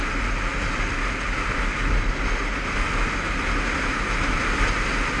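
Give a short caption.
Steady wind rush over a helmet-mounted camera, with a Honda CBF500 motorcycle's 500 cc parallel-twin engine running beneath it as the bike cruises at a steady speed.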